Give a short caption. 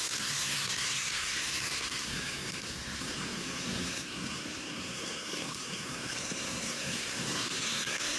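Microace N-gauge model electric train running along the track: a steady crackling hiss with scattered sharp clicks.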